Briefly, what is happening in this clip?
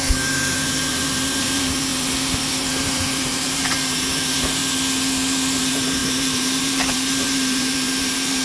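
Hot-air welding gun blowing steadily, a constant whir with a steady hum tone, as it heats the lap of an SBS roofing membrane. A few small knocks sound now and then.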